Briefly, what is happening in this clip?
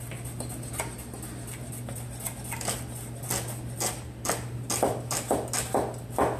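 Kitchen knives chopping carrot and celery on cutting boards.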